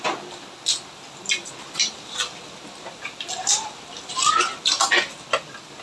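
Soft mouth sounds of people eating rice and braised pork by hand: irregular lip smacks and chewing clicks. A few faint squeaky chirps come near the middle.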